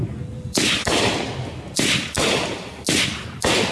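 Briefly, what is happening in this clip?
A multi-shot consumer firework, 'Fireworks Wide Open', firing its shots.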